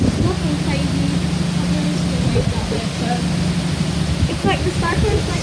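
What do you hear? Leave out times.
Cyclone wind gusting outdoors and buffeting the microphone, over a steady low hum, with faint voices talking in the background.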